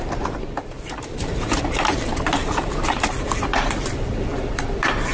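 Plastic clicks and rattles as foam darts are handled and pushed into the dart belt of a toy minigun-style foam dart blaster. The clicks are irregular, about one or two a second.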